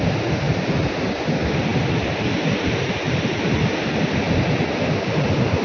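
A waterfall and the river below it in monsoon flood, rushing: a steady, dense wash of falling and churning water that does not let up.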